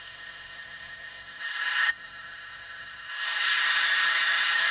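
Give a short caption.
Compressed-air-driven vacuum brake bleeder hissing with a buzzing tone as its trigger is worked, drawing vacuum to siphon old power steering fluid out of the reservoir.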